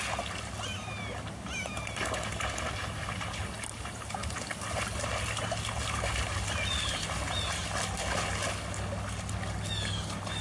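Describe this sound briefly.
Dogs splashing and sloshing as they wade and run through shallow water.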